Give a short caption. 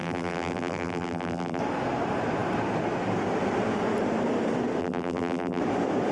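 SEPTA M4 subway train pulling out of an underground station, its rumble growing louder as it picks up speed along the platform.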